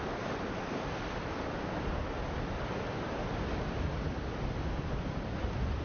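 Ocean surf breaking and washing over a rocky shore shelf, a steady loud rush of water. Wind buffets the microphone with a low rumble that grows stronger in the second half.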